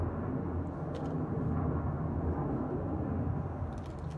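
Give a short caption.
Jet aircraft flying over.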